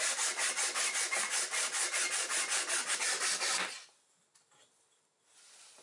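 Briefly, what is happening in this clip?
Hand tools working a wooden dowel set in a birch benchtop.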